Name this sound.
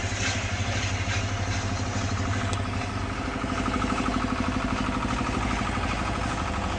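train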